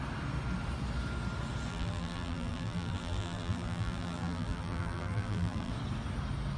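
Steady low rumble of distant road traffic, with no distinct events.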